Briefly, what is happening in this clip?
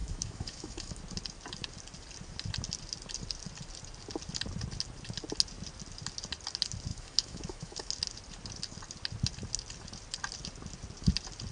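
Underwater sound picked up by a diving camera: a faint, continuous crackle of small clicks, with scattered low, muffled knocks.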